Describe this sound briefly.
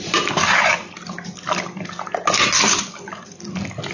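Metal spoon stirring fish pieces through a wet spice marinade in a stainless steel bowl.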